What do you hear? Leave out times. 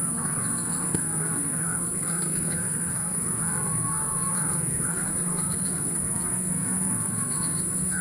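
Outdoor wildlife ambience: a steady high-pitched insect drone.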